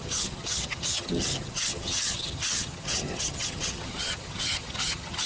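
Cloth rubbing quickly back and forth along a baseball bat's handle, working in an oil finish: faint, short swishes, about three or four a second.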